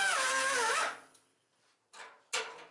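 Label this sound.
cut-off tool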